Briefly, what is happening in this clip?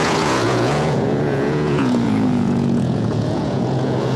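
Dirt bike engines revving up and down continuously as several motocross bikes ride along a dirt track, their pitch rising and falling through the gears.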